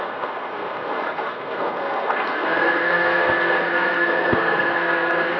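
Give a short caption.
Air rushing past a Bixler RC foam plane in flight.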